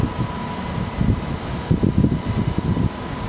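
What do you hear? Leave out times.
Steady fan-like machine noise with a constant thin whine, under irregular low bumps.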